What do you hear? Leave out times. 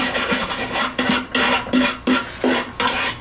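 Small toothbrush-style brass wire brush scrubbing a rusty kerosene lantern in quick, scratchy back-and-forth strokes.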